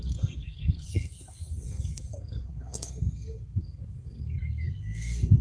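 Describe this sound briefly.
Small birds chirping in short repeated trills.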